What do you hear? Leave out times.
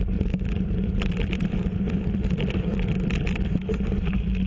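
Mountain bike riding over a rough dirt trail covered in dry leaves, heard from a camera mounted on the bike: a steady rumble of the tyres rolling and the frame rattling, with many small knocks as the wheels hit roots and rocks.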